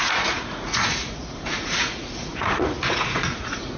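Paper prints and card mount board being handled and slid over a wooden tabletop: about four short rustles and scrapes.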